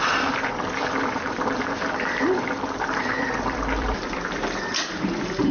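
Hilsa fish curry boiling in a pan: a steady liquid bubbling. A single sharp click comes about four and a half seconds in.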